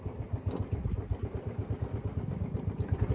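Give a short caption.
Motorcycle engine running under way, a fast steady beat of exhaust pulses.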